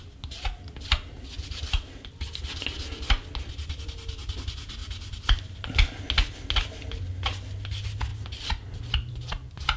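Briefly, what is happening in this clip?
Canvas cloth rubbed fast back and forth along the painted, beeswax-paraffin-waxed edge of a leather piece, a dry scratchy rubbing in rapid, uneven strokes. Going fast warms the wax to buff and burnish the edge.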